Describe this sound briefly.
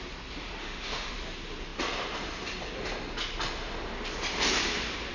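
Ice hockey play on a rink: skate blades scraping and gliding on the ice over a steady rumble.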